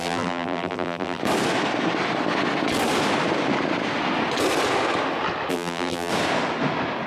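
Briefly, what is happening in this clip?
Aerial firework shells bursting in rapid, irregular succession.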